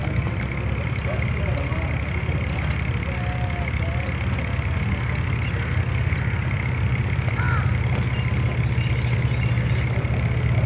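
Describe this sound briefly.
A steady low engine hum, with people talking faintly in the background.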